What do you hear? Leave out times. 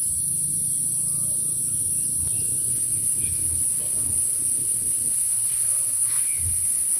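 A steady high-pitched insect chorus with faint bird chirps.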